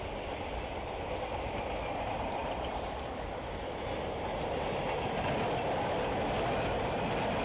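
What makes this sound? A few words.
freight train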